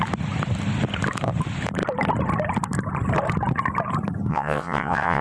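Underwater sound picked up by a phone in a waterproof case held under shallow sea water: a steady muffled low churning, with many small gurgles and clicks of water moving against the case.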